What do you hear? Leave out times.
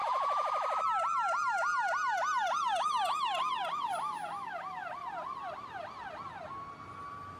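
Emergency vehicle sirens passing, including an ambulance.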